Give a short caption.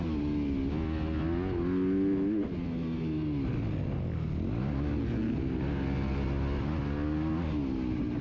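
Motocross bike engine heard from on board, revving up and falling back again and again as the throttle is opened and closed around the track.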